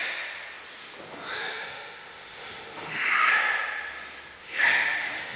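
A martial artist's sharp, forceful exhalations through nose and mouth, about four of them, each timed to a kama strike and tapering off quickly.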